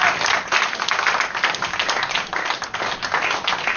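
Audience applauding, many hands clapping at once, dying down gradually.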